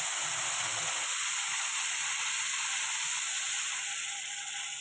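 Water poured into a pan of hot ghee-roasted semolina and sugar, sizzling and hissing steadily as it hits the hot fat and turns to steam; the hiss dies down near the end. This is the stage in making sooji halwa where the water goes in.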